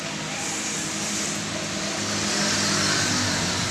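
An engine running steadily, slowly getting louder.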